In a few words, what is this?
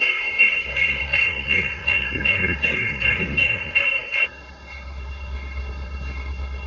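crossing bell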